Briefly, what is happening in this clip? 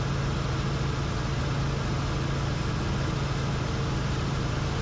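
Helicopter in flight: steady, loud engine and rotor noise with a strong low hum.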